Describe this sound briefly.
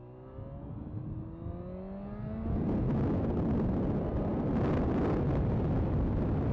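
Motorcycle engine running at low revs with small shifts in pitch.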